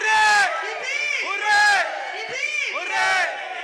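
A crowd of people shouting and cheering together in rhythm, with three loud shouts about a second and a half apart over a continuous din of voices.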